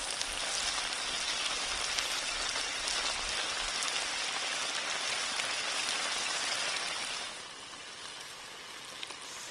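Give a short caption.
Curry sauce boiling hard in a cast-iron wok, a steady bubbling fizz with fine crackles.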